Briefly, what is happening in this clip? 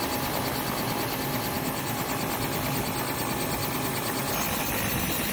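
Helicopter in flight heard from inside the cabin.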